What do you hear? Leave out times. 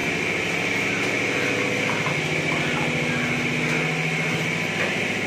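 A steady low motor hum with a fine, rapid pulse.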